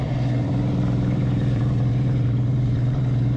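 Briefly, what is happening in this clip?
Semi truck's diesel engine running steadily on the road.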